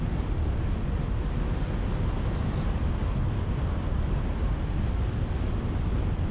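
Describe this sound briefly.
A car being driven, heard from an onboard camera: a steady low rumble of road and wind noise.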